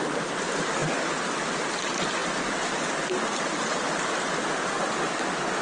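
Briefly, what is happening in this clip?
Steady rush of a shallow stream flowing over rocks.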